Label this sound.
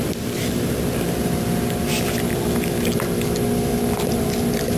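hum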